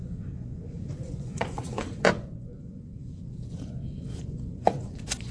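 Several sharp metallic clicks and clinks as a socket wrench and its socket are handled, the loudest a little past two seconds in and another near five seconds, over a steady low hum.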